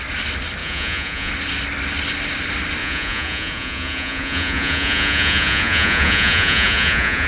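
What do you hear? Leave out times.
Wind rushing over a camera on a moving motorcycle, a steady roar with the bike's engine low underneath.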